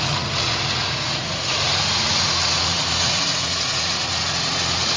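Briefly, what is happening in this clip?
Belarus 510 tractors' diesel engines running under heavy load as two tractors in tandem pull a loaded sugarcane trolley.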